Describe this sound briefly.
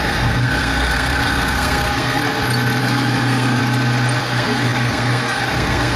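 Milling machine running steadily, its 1/4-inch carbide end mill cutting the seat for the iron in a cast brass plane body: a constant low hum with a faint steady whine.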